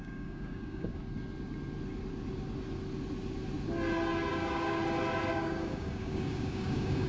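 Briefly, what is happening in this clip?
Union Pacific GE AC44CWCTE diesel locomotive's air horn sounding the grade-crossing signal, long, long, short, long, over the growing engine rumble of the approaching loaded coal train; the last long blast is the loudest.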